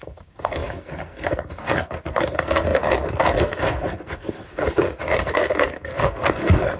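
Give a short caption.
Fingernails scratching and rubbing quickly over a fuzzy tufted rug and soft fabric, a dense run of scratchy rustles.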